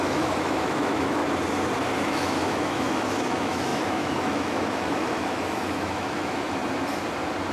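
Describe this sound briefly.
Interior of an MTR Tseung Kwan O line subway car running through a tunnel: a steady, loud rumble of wheels on rail.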